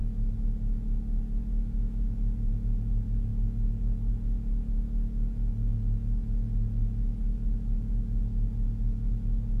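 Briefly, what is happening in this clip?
A steady, loud low-pitched hum with a fast, even pulse, unchanged throughout.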